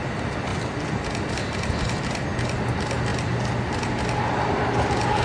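Steady outdoor background noise with a low hum and scattered faint clicks.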